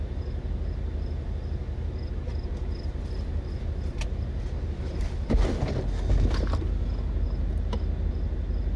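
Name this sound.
insect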